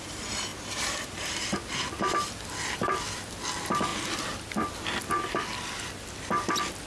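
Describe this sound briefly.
Large knife slicing raw beef on a wooden chopping board. The blade clicks and taps against the board over and over, some taps with a short metallic ring, between a few longer scraping strokes through the meat.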